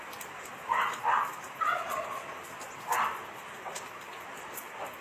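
Four short pitched animal calls, starting about a second in and spread over about two and a half seconds.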